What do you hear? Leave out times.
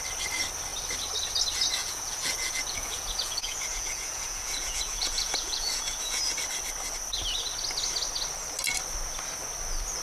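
Steady high-pitched drone of insects, with scattered sharp clicks and taps from handling a bamboo pole and small sticks.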